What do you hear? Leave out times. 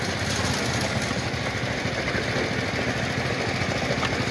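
Small engine of a concrete block-making machine running steadily, driving the machine through a belt.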